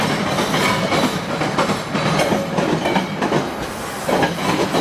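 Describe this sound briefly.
Metra commuter train of stainless-steel bilevel cars passing close by, its wheels clacking steadily over the rail joints.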